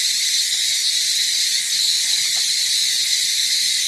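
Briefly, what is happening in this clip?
A chorus of insects buzzing steadily at a high pitch.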